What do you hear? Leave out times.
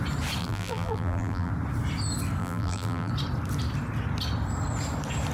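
Hens calling.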